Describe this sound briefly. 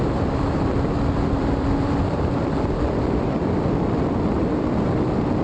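HobbyZone Super Cub RC plane's electric motor and propeller heard from an onboard camera: a steady drone whose pitch shifts slightly up and down several times with the throttle, under loud rushing wind on the microphone.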